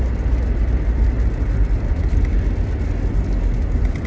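Car on the move heard from inside the cabin: a steady low rumble of road and engine noise.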